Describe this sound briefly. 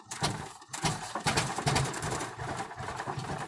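1926 Rumely M winch tractor's engine running with a fast, even clatter.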